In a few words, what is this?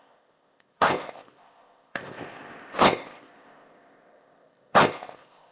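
pistol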